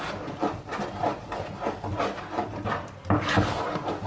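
Wooden spoon stirring thick cornmeal porridge in a non-stick pan, scraping through the porridge and along the pan about twice a second. One sharper knock about three seconds in.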